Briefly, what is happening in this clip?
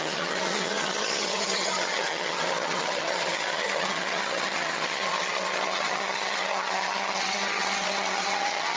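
A pack of Bomber-class stock cars racing on an asphalt oval. Their engines rev hard and sweep past several times, rising and falling in pitch.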